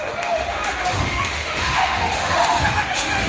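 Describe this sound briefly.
A basketball dribbled on a hardwood gym floor in repeated thuds, with sneakers squeaking and spectators' voices carrying through a large, echoing gym.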